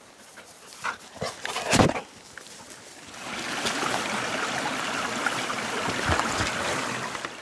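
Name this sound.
stream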